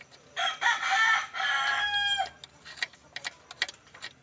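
A rooster crowing once, a single call of about two seconds that ends on a held note. Scattered metal clicks of a socket wrench working the bolts are heard before and after it.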